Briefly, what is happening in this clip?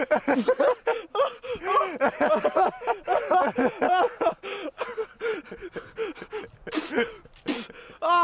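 Hard laughter, in rapid rising-and-falling bursts, broken by sharp gasping breaths.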